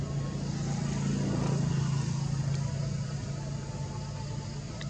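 Steady low engine hum that swells briefly about one to two seconds in, then settles back.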